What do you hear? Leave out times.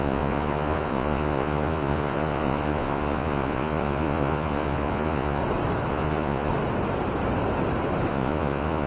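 River current rushing steadily, an even wash of moving water.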